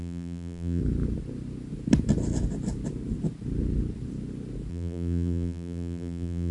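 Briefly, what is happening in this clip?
Cat purring close up, in slow swells that rise and fall with each breath.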